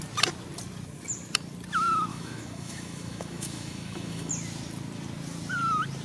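Newborn macaque calling faintly: two short, thin cries about four seconds apart, each dropping in pitch and then holding level.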